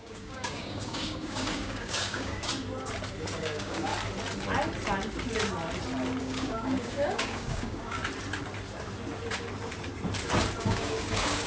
Ruppichteroth, inside supermarket - Ruppichteroth, inside super market 2
(recording continues)
recorded july 1st, 2008.
project: "hasenbrot - a private sound diary"